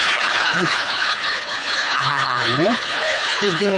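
A man laughing close to the microphone: breathy snickering at first, then drawn-out voiced laughter rising and falling in pitch from about halfway through.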